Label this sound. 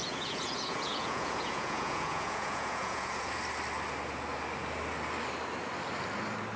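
sparrow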